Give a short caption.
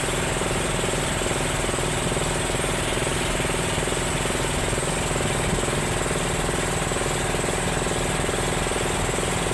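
Small motorboat's engine running steadily under way, a fast, even chugging.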